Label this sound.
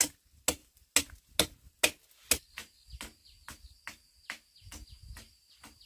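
wood chopping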